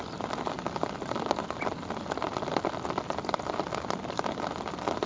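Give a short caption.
Steady rain falling, a continuous hiss made up of countless small drop impacts.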